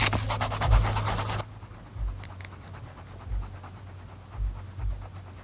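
Graphite pencil scribbling quick curly strokes on paper: loud, fast scratchy rubbing for about a second and a half, then fainter strokes with a few soft low bumps.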